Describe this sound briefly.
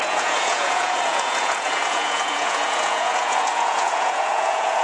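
A large stadium crowd applauding and cheering steadily at the close of the national anthem.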